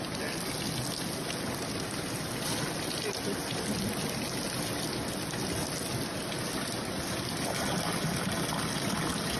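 Water pouring from a spout and splashing steadily over a person's head and shoulders and onto the pool below, a little louder near the end.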